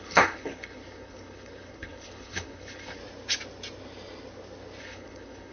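Kitchen knife slicing cooked chicken breast and knocking on a plastic cutting board: a few separate knocks, the loudest about half a second in, over a low steady hum.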